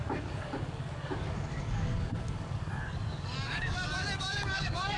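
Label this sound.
voices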